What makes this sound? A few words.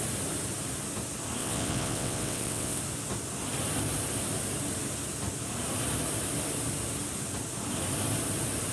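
rowing machine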